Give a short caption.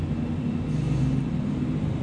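Steady low mechanical hum with street traffic.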